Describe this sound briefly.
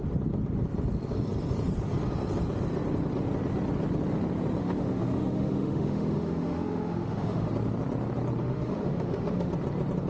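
Motorcycle engine running on the move, with a steady rush of road noise.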